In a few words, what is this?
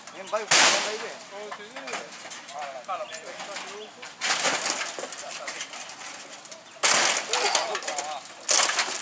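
demolition blows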